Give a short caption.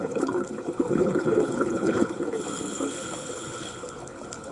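A scuba diver breathing through a regulator, picked up underwater.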